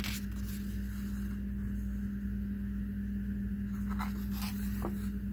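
Pages of a picture book being handled and turned: short paper rustles just after the start and again about three and a half to four and a half seconds in, over a steady low hum.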